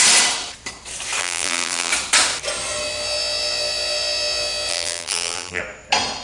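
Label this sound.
car engine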